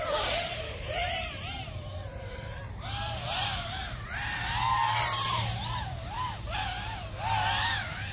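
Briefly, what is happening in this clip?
Five-inch FPV racing drone on 6S with 2207 2070kv brushless motors flying laps, its motors and props whining with a pitch that rises and falls quickly with the throttle.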